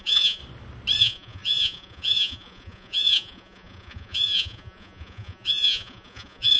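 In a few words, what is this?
blue jay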